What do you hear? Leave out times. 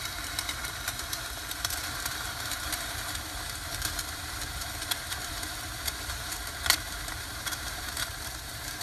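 Firework fountain burning in a fireplace.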